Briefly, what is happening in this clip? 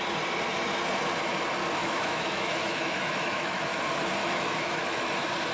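Four turbofan engines of a Boeing 747-400 at takeoff thrust, a steady loud jet noise through the takeoff roll and lift-off.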